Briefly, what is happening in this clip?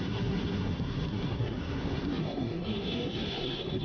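Busy street traffic: vehicles running and passing steadily, with vehicle horns honking.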